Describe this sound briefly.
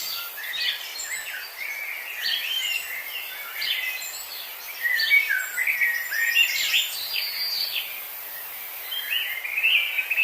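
Birds chirping and singing in a busy chorus of many short, overlapping calls and trills, over a faint steady hiss.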